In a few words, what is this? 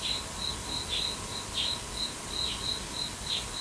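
insect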